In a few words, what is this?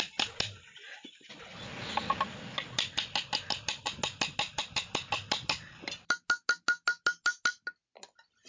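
hammer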